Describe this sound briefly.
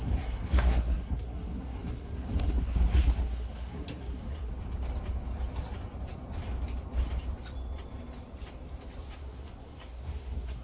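Inside the cabin of a Hino RM 280 coach bus rolling slowly.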